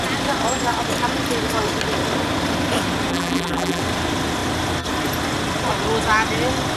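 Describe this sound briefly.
Steady outdoor background din: a low, even rumble like distant road traffic, with faint indistinct voices.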